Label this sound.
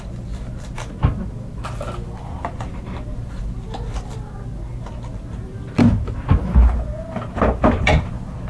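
cardboard box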